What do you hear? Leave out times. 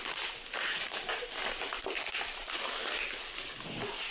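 Plastic wrapping and bubble wrap crinkling and rustling as it is pulled open and handled, in an irregular stream of crackles with no pause.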